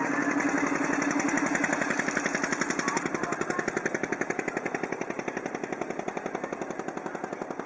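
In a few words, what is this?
boat engine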